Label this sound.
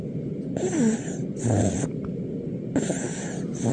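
cough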